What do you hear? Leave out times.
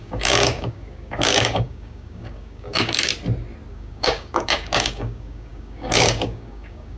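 Small ratchet wrench clicking in short bursts with pauses between, as it drives a bolt on the mower engine's air filter housing.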